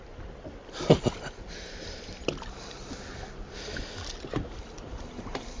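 Small waves lapping against the side of a fishing boat, with a few short knocks.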